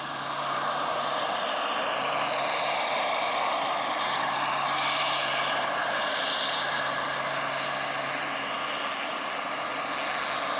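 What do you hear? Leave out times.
Large turbine-powered RC scale helicopter (1:5 Bell AH-1W Super Cobra with a Jakadofsky PRO X model gas turbine) in flight: steady high turbine whine over the rotor noise, with tones sweeping up and down as it moves about low over the field.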